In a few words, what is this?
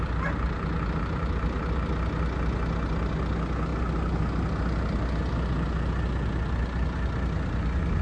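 truck engine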